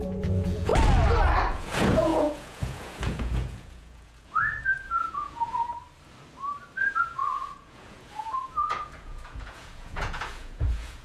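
A person whistling a short tune of repeated, downward-gliding notes. A loud crash-like burst comes about half a second in, and a few knocks near the end.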